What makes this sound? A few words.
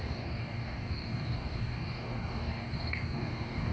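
cricket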